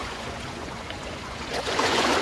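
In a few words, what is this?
ocean waves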